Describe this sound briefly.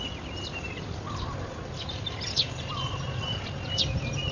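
Outdoor birdsong from several birds.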